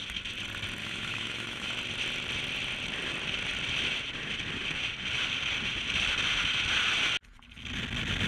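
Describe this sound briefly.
A 1965 Ford Mustang driving at speed: wind rushing over the microphone with road and engine noise underneath.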